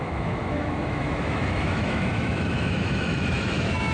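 Jet airliner engines: a deep rumble under a high turbine whine that rises and then sinks back as the plane passes and climbs away.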